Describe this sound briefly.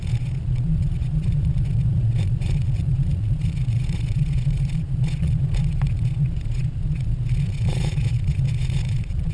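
Car interior noise while driving: a steady low rumble of engine and tyres on the road.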